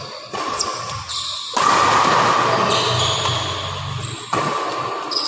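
Badminton doubles rally: about four sharp racket strikes on the shuttlecock ring out in a large echoing hall, the loudest about two seconds in, with sneakers squeaking on the court floor between shots.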